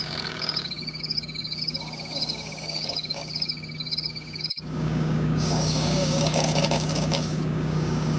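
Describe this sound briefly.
A steady night chorus of fast, pulsing high trills over one held high note.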